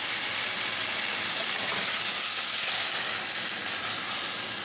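Shrimp sizzling in melted butter in a hot frying pan: a steady hiss that grows a little louder about halfway through.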